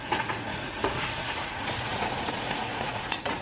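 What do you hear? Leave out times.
A utensil stirring a pot of oatmeal on the stove, scraping and with a few sharp clinks against the pot, over a steady hiss of cooking.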